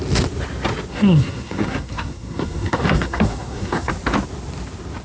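Handling noise: a paper instruction sheet rustling while a small plastic mini fridge is turned around on a vehicle's cargo floor, giving irregular knocks and scrapes. The loudest comes about a second in.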